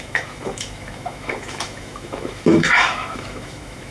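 Eating and drinking sounds: faint wet mouth clicks of chewing rice, with one louder brief sound about two and a half seconds in that fades quickly.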